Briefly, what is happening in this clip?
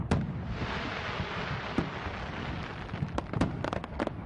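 Fireworks display: a dense, continuous run of shell bursts and bangs over a low rumble.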